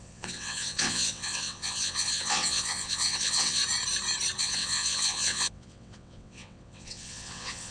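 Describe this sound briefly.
Wooden spoon stirring and scraping a thick mixture in a stainless steel saucepan, in spells of quick strokes with pauses between them, and a few sharp clinks of a metal spoon against the pan.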